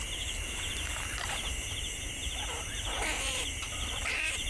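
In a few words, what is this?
rat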